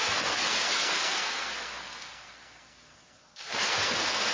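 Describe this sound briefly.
Ocean surf.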